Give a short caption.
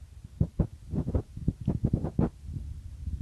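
Irregular dull knocks and crackling rustles of moringa branches and drumstick pods being handled and picked by hand, close to the microphone.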